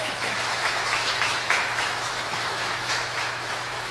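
A congregation applauding: many people clapping together in a steady patter that eases slightly near the end.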